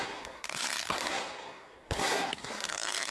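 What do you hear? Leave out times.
A 50-shot consumer fireworks cake, Lesli's 'Number One', firing shot after shot.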